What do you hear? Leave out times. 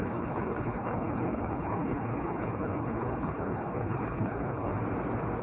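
Inside a crowded MRT-3 light-rail car, the train makes a loud, steady rumble.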